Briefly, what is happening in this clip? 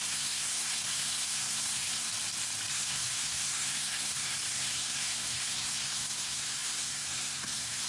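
Raw chicken pieces frying in hot oil in a nonstick wok.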